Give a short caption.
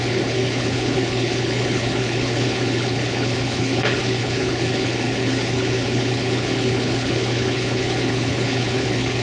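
Steady room tone: a low hum with an even hiss over it, broken only by a few faint brief ticks.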